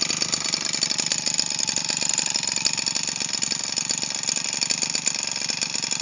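Echo 25cc two-stroke string-trimmer engine, converted for a model airplane and fitted with a Zenoah G23 muffler, running steadily while it spins an 18x6 propeller.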